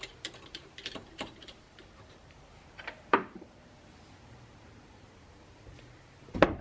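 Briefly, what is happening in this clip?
A hammer tapping on the cryocooler's metal housing, each blow a sharp ringing knock. After some light handling clicks come three blows.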